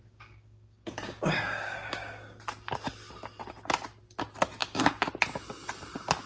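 A ration retort pouch is torn open and handled, with a rough tearing and crinkling sound about half a second in, then a run of short sharp clicks and taps.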